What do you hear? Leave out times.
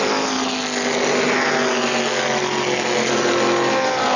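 Several short-track stock-car engines at racing speed, the field running under green after a restart. Their pitch rises and falls over and over as cars accelerate off the turns and pass by.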